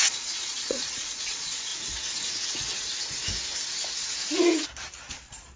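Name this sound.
frying steak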